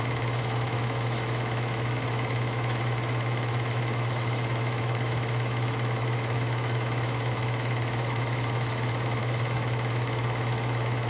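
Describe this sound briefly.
Home-movie projector running steadily: an unbroken mechanical whirr over a strong low hum, with no change in speed.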